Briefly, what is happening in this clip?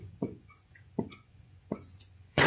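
Pot of fir-bud and sugar syrup simmering on the stove, with scattered small pops and clicks from the bubbling liquid.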